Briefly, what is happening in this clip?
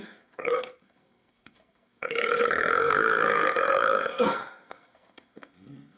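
A young man burping on purpose, over and over.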